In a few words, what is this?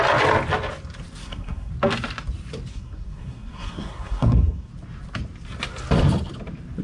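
boat deck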